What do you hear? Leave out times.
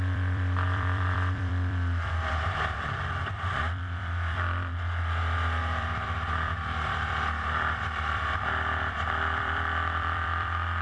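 Formula Vee race car's air-cooled Volkswagen flat-four engine running hard at high revs, heard from the cockpit.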